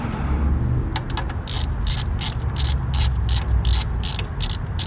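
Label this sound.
ratchet wrench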